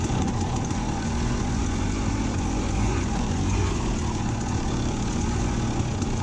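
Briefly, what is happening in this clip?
A motor vehicle's engine running, its pitch rising and falling as it is revved and eased off.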